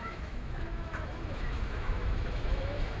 Liaoning St., Taipei City - Walking in the streets
Traffic Sound, Footsteps sound, Walking in the streets, Various shops sound
Taipei City, Taiwan, 2 May